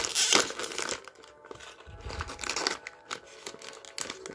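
Foil blind-bag package crinkling and tearing as it is pulled open by hand. The crackling is busiest in the first second, then thins to scattered crinkles as the opened bag is handled.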